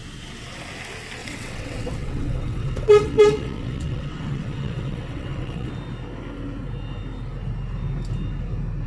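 Two quick toots of a vehicle horn about three seconds in, over the steady low rumble of a truck engine running.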